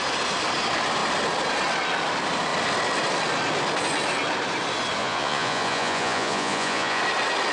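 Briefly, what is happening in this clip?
Freight train cars rolling past close by: a loud, steady rumble and rattle of steel wheels on rail joints.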